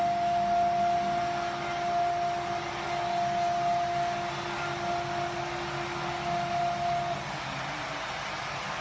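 Double-spindle CNC wood lathe running as it turns two wooden balusters, a steady machine noise with a steady whine that stops about three-quarters of the way through.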